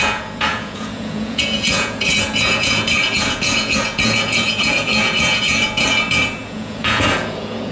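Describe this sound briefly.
Chipping hammer knocking slag off a stainless-rod stick weld on a steel workpiece. A few separate sharp strikes come first.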